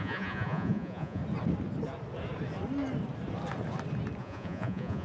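Spectators chattering, with the quick footsteps of a high jumper's run-up on the rubber track. There is one louder thump about one and a half seconds in.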